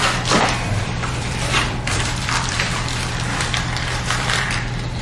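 Paper sandwich wrapper and cardboard food box rustling and crinkling as a wrapped sandwich is lifted out, followed by close-up biting and chewing. Irregular crackles, busiest in the first second.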